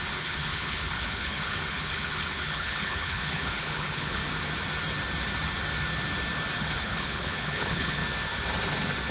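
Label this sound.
drill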